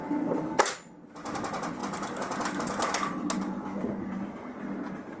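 Airsoft guns firing on full auto: a fast clatter of rapid shots lasting about two seconds, starting after a sharp knock half a second in, with another burst starting near the end.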